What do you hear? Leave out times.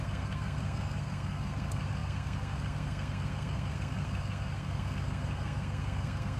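Geoprobe direct-push drill rig's engine running at a steady speed, a low even drone throughout; its speed-up button is not working.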